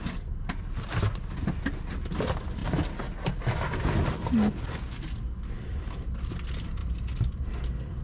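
Gloved hands rummaging through cardboard boxes and egg cartons in a dumpster: rustling and scraping of cardboard with many small knocks and clicks as cartons are lifted and set down.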